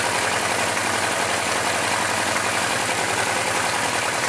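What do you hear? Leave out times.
Chevy 350 small-block V8, swapped into a Farmall H tractor, running through its tall vertical exhaust stacks.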